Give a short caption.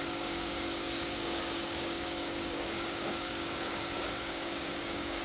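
Kärcher electric home pressure washer running: a steady motor-and-pump whine under the high hiss of the water jet.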